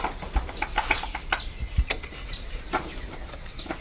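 Irregular light clicks and knocks of thin wooden beehive frame strips being handled and test-fitted together by hand.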